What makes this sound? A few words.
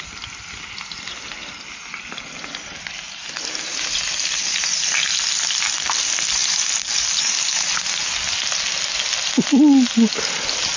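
frying food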